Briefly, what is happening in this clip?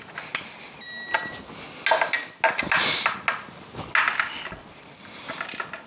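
Hand ratchet clicking in short runs as the bolts holding an outboard powerhead to its midsection are run down and tightened, with scattered metal clinks.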